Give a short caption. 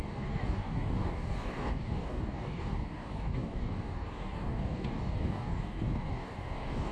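Steady wind noise buffeting a helmet-mounted camera's microphone as a road cyclist rides at race pace in a group.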